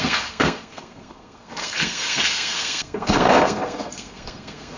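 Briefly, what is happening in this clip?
Handling sounds in a bathroom: a run of light clicks and knocks as toiletry bottles and shower fittings are picked up, moved and set down.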